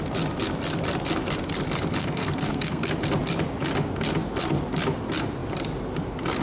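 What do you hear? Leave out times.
Ratchet tool clicking in a quick, even run as a hose clamp on a coolant expansion tank hose is tightened.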